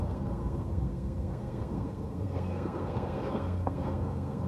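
A steady low hum over a rumbling background noise.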